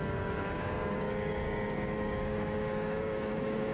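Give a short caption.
Honda CBR1000RR Fireblade superbike's inline-four engine running at high revs, with steady wind rush on the onboard microphone.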